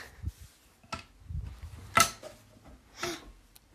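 Scattered light knocks and rustles from things being handled while rummaging through furniture, the loudest a sharp knock a little past two seconds in.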